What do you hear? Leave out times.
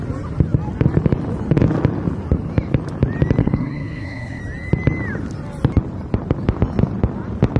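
Fireworks display.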